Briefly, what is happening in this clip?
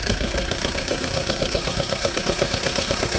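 Fishing boat's inboard diesel engine running steadily at idle, a fast, even pulse.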